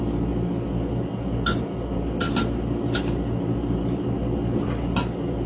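Several light clicks and clinks of kitchen utensils and ingredients being handled in a cooking pot, about six spread over a few seconds, over a steady low mechanical hum.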